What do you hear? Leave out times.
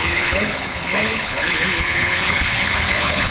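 Motocross bike engine recorded from an on-board camera, revving up and down through the gears while racing.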